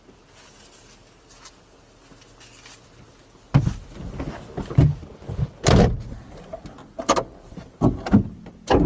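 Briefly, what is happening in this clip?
Inside an Austin Metro: a run of knocks and clicks in the cabin.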